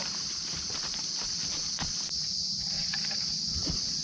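Steady high-pitched insect chorus, with scattered footsteps and clicks from walking.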